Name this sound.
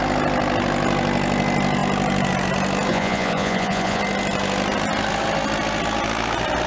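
tractor engine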